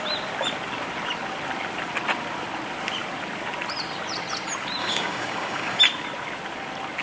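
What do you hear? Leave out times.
Wild birds calling: repeated short chirps and quick series of notes.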